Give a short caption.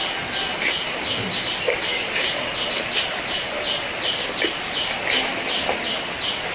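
Mouth sounds of eating pizza.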